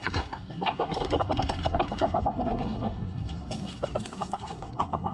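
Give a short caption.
Backyard chickens in a coop: hens clucking and calling again and again in short pitched calls.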